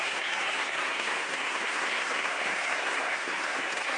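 Audience applauding: loud, dense, steady clapping from a room full of people.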